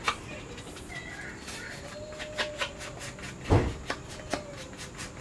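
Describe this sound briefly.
Sponge dabbing shimmer paint along the edges of a cardstock panel.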